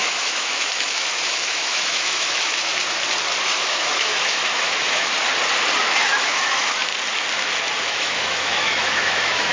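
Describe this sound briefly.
Water rushing and splashing steadily through a raft ride's flume channel, heard from aboard the floating raft.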